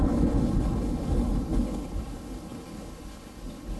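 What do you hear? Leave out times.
Thunderstorm recording.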